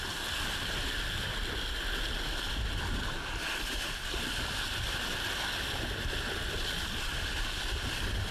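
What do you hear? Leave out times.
Kiteboard planing over choppy sea: steady rushing of water and spray along the board, with wind buffeting the camera's microphone in a gusting low rumble.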